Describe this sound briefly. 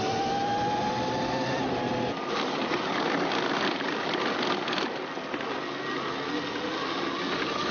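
Electric go-kart's 48-volt QS motor whining under acceleration, its pitch rising as the kart gathers speed.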